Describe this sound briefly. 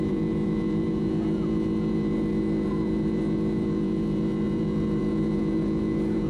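Boeing 767 jet engines heard from inside the passenger cabin during the climb after takeoff: a loud, steady drone with several steady tones over a rushing hiss.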